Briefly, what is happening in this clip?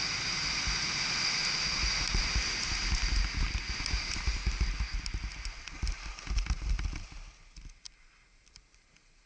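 Skis hissing and scraping over snow.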